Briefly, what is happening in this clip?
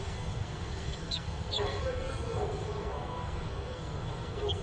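Young chicks peeping: scattered short, high peeps that fall in pitch, over a steady low hum.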